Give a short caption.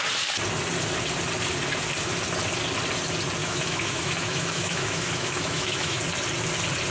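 Bone-in meat frying in hot oil in a kazan, a steady sizzle.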